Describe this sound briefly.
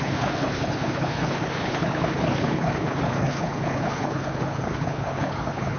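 A boat's engine running steadily: a low, even drone with a fast throb, heard from on board, with rushing wind and water noise over it.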